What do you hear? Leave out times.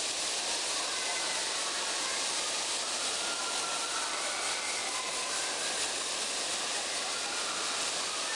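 Steady, loud rushing din of a bumper-car rink while the cars are running, with faint voices and shouts under it.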